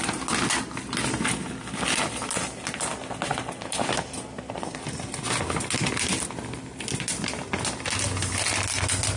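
Plastic bag of shredded cheese crinkling on and off as it is tipped and shaken to sprinkle cheese over the pan.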